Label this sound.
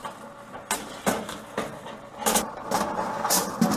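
oven rack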